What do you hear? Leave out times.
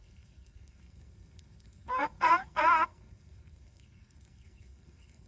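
Wild turkey calling.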